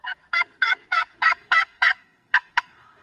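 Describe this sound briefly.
Turkey calling.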